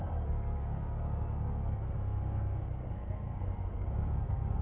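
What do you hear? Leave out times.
Motorcycle engine running at low speed in slow traffic.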